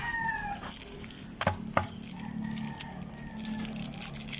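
A rooster crowing twice, the second crow longer and fainter, with a couple of sharp clicks as plastic coin bags are handled.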